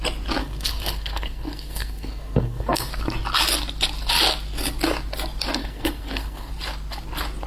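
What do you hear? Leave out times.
Close-miked crunching and chewing of crispy deep-fried food, with many crisp bites and crackles, over a steady low hum.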